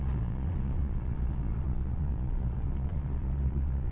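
Steady low road rumble inside a moving car's cabin: tyre and engine noise, with a few faint ticks.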